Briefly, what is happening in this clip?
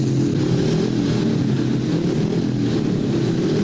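Speedway motorcycles' single-cylinder engines running, a loud, steady din with no break.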